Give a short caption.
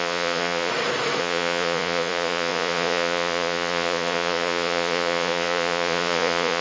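Bernzomatic TS8000 propane torch burning steadily with a rushing hiss and a steady tone under it, heating a copper ring shank until its ends fuse.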